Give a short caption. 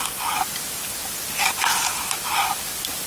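Kitchen knife slicing a bell pepper on a wooden cutting board: a run of short, crisp crunching cuts through the pepper, broken by several sharp taps of the blade on the board.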